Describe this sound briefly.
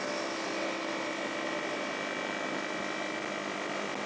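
Motorcycle engine running at a steady cruising speed under wind and road noise, with an even drone that holds one pitch.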